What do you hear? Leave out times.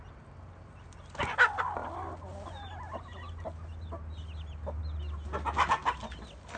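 A flock of hens clucking while they feed.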